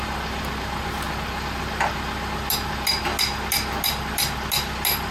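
Sharp hammer strikes on metal, about three a second with a short ringing after each, starting a little under halfway through, over a tractor engine idling steadily.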